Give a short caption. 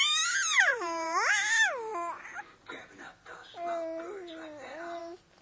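A toddler's high, drawn-out whiny cries, each sliding down and back up in pitch: two long loud ones.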